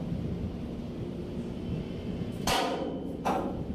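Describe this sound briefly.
Sharp metallic impacts, about a dozen at uneven intervals, several of them ringing briefly after the strike.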